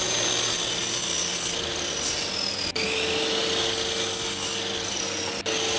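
Stanley miter saw running and cutting through a wooden board, a steady motor whine over rasping cutting noise. The sound drops out for an instant twice.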